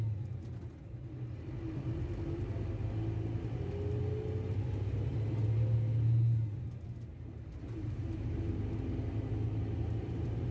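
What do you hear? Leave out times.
Scania K310 bus's rear-mounted five-cylinder inline diesel running under load. The engine sound swells and dips several times as it pulls through the gears, with a rising whine in places.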